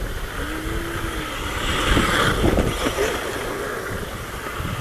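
Wind buffeting the microphone, over a distant electric RC buggy (HPI Apache C1 Flux with a brushless motor) running across loose dirt and snow. Its motor and tyres swell about two seconds in and then fade.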